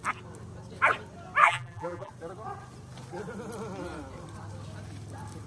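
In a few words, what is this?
dog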